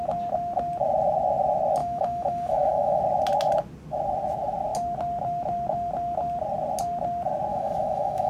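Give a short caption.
Band noise from a QRP Labs QMX+ transceiver's receiver, heard as a steady, narrow hiss through its CW audio filter with no signals on it. The hiss drops out briefly a few times as the radio is switched between bands and breaks into quick stutters as it is tuned, with faint clicks from the controls.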